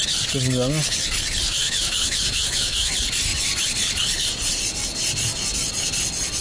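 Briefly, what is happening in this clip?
A steel knife blade being stroked back and forth on a wet natural whetstone: repeated gritty scraping strokes as the stone cuts the steel.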